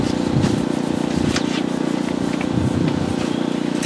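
A steady low hum throughout, with a few faint light clicks.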